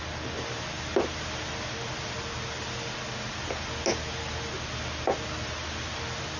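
Wooden chess pieces being set down on a chessboard: three sharp clacks, about half a second in, about three and a half seconds in and again a second later, over a faint steady hum.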